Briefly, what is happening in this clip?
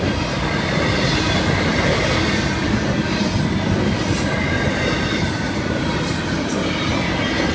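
Double-stack intermodal well cars of a freight train rolling past close by: a steady rumble and clatter of steel wheels on the rails. Thin, wavering wheel squeals rise above it from time to time.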